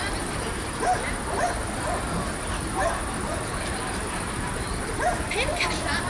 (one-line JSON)
{"title": "Ascolto il tuo cuore, città. I listen to your heart, city. Chapter CXIII - Valentino Park in summer at sunset soundwalk and soundscape in the time of COVID19: soundwalk & soundscape", "date": "2020-06-30 21:15:00", "description": "\"Valentino Park in summer at sunset soundwalk and soundscape in the time of COVID19\": soundwalk & soundscape\nChapter CXIII of Ascolto il tuo cuore, città. I listen to your heart, city\nTuesday, June 30th 2020. San Salvario district Turin, to Valentino park and back, one hundred-twelve days after (but day fifty-eight of Phase II and day forty-five of Phase IIB and day thirty-nine of Phase IIC and day 16th of Phase III) of emergency disposition due to the epidemic of COVID19.\nStart at 9:16 p.m. end at 10:03 p.m. duration of recording 46’50”; sunset was at 9:20 p.m.\nThe entire path is associated with a synchronized GPS track recorded in the (kmz, kml, gpx) files downloadable here:", "latitude": "45.06", "longitude": "7.69", "altitude": "221", "timezone": "Europe/Rome"}